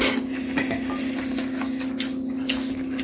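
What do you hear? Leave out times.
A pot of budae-jjigae (Korean army stew) bubbling at a simmer, with a crackle of popping bubbles and a few sharp clicks and knocks, over a steady low hum.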